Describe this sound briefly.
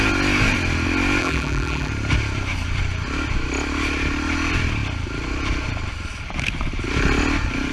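Suzuki DR-Z400E's single-cylinder four-stroke engine being ridden hard on a dirt trail, its pitch sweeping up and falling again and again as the throttle is opened and closed.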